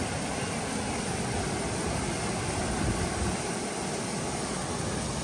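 Steady rush of a fast, turbulent river, with an uneven low rumble underneath.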